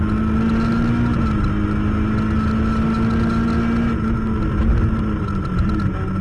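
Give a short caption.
Rally car engine running hard, heard from inside the cabin.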